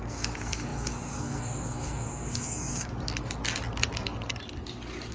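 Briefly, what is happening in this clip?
Aerosol spray paint can hissing in several long bursts with short pauses between them, as a small plastic kiddie pool is sprayed brown.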